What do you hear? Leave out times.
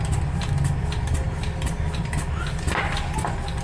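Sharp metallic clicks and clacks at irregular intervals from a repaired foot pump being worked and tested, over a steady low hum.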